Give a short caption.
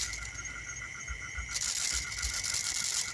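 Night insects chirring steadily in high tones.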